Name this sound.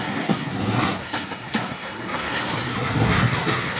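engine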